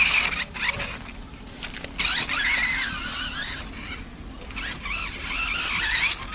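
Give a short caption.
Electric motor and gearbox of a toy RC monster truck whining in repeated throttle bursts, the high pitch wavering up and down as it struggles over loose ash and dirt.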